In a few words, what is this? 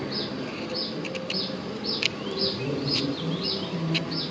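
bird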